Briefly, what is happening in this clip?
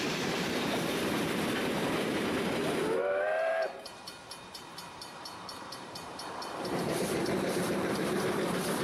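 Dubbed recording of a real train running.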